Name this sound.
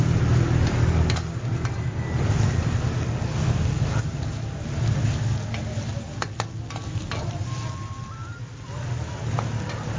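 wok frying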